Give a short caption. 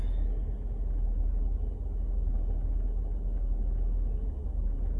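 Steady low rumble of a car's engine and road noise heard inside the cabin while driving.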